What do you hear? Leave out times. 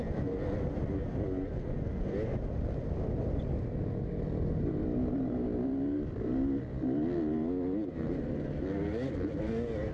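Dirt bike engine revving hard, its pitch climbing and dropping again and again through gear changes and throttle-offs, with wind rushing over the helmet-mounted camera.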